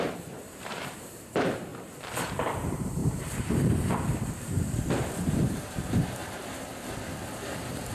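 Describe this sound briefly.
Category 1 ground fountain fireworks spraying sparks with a rushing hiss and many sharp crackles and pops.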